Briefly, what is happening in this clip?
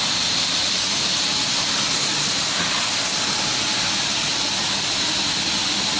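Zipper carpet extraction wand fed by a Butler truck-mounted extractor, pulling steady vacuum suction through the carpet: a continuous rushing hiss over a steady machine hum.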